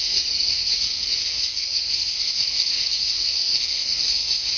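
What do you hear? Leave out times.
Cicadas singing in the pines, a steady, unbroken high buzz.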